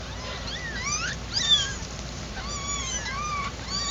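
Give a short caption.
One-week-old kittens mewing: short, high-pitched cries that rise and fall, repeated many times at irregular intervals, sometimes several in quick succession.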